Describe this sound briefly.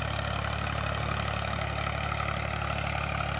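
Massey Ferguson 240 tractor's three-cylinder diesel engine running steadily under load while pulling a tillage implement through dry soil. It fades as the tractor moves away.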